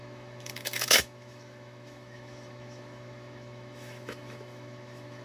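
Hook-and-loop (Velcro) wrist strap of a workout glove ripped open in a short crackling tear about a second in, over a steady low hum.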